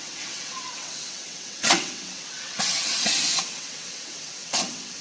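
CNC wire bending machine working steel wire: a sharp clack about two seconds in, a hiss lasting under a second, then a second sharp clack near the end, over a steady machine hum.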